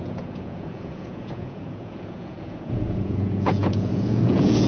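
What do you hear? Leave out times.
Mercedes-Benz S500L's 4.7-litre twin-turbo V8 accelerating hard under full throttle.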